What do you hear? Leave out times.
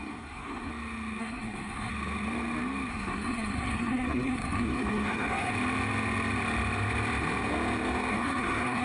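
Trophy Truck's V8 engine heard from on board, revving up and dropping back again and again over a heavy low rumble.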